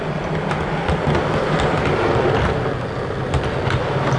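OO gauge model Class 143 Pacer two-car unit running slowly through a three-way point. Its motor hums steadily, and its wheels click irregularly over the rail joints and point frogs, the clicks coming closer together near the end.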